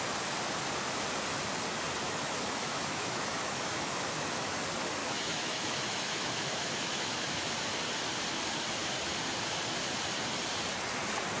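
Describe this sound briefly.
Juvankoski waterfall and rapids: white water rushing steadily over rock close to the microphone, with no let-up.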